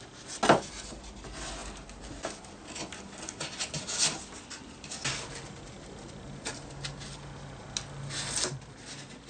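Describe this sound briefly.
Thin wood-veneer panels handled and pressed by hand against a wooden diorama base, with masking tape pressed onto them.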